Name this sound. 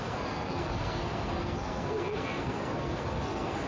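birds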